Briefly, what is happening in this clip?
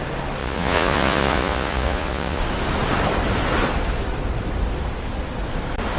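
Ocean surf.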